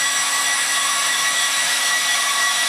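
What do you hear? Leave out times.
Milwaukee HD18 BS 18-volt cordless portable bandsaw running under load as its blade cuts through a metal tube.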